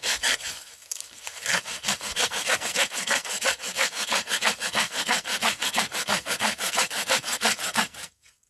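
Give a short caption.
Hand pruning saw cutting through a dry branch in rapid, even back-and-forth strokes.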